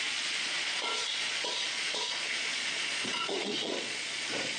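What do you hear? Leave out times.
Hot oil in a wok sizzling loudly as onion and green pepper pieces deep-fry, starting suddenly as they go in, with a ladle stirring through the oil.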